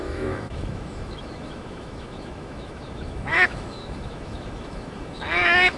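Duck quacking over a marsh: a single quack about halfway through, then a quick run of several quacks near the end.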